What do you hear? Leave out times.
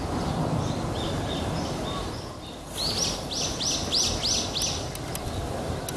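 A bird calling.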